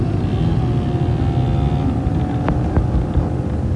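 Quad bike (ATV) engines running, a steady low rumble with a wavering engine tone for a second or so. Two sharp clicks come close together about three seconds in.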